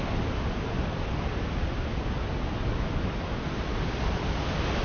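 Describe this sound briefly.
Hurricane eye-wall wind blowing hard and steadily, with a heavy low rumble of wind buffeting the microphone.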